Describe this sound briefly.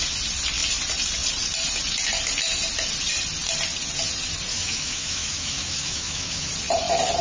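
Wet blended garlic, pepper and dried-shrimp paste frying in hot oil in an aluminium wok.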